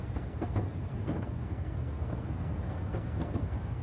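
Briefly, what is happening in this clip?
Ffestiniog Railway narrow-gauge train running, a steady rumble with frequent wheel clicks on the rails.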